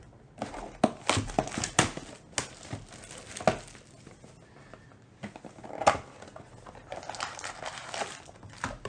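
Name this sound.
card pack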